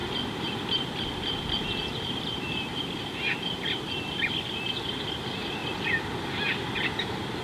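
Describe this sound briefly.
Birds calling.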